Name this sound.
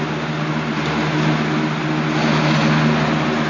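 plastic bag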